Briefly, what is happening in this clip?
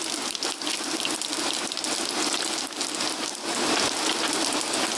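Steady rain, a dense, even spread of many small drop hits on a nearby surface.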